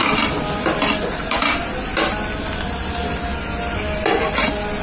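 Onions frying in oil with a steady sizzle as chopped green beans and grated carrot are scraped off a plate into the pan with a spoon. Several sharp clicks of the spoon against the plate and pan, the loudest about two seconds in and again past four seconds.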